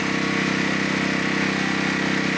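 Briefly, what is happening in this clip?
A small engine running steadily at one constant speed.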